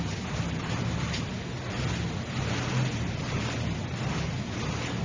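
Truck-mounted hydraulic crane at work: the truck's engine running steadily to drive the crane's hydraulics, with a steady rushing noise over it.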